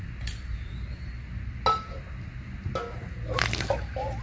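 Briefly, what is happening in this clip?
Metal camp cup and metal bottle clinking together.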